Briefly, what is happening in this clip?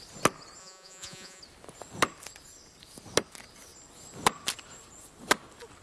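Axe chopping into the trunk of a dry, dead-standing Scots pine.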